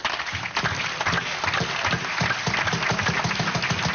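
Crowd applauding and clapping, building up about a second in and going on steadily.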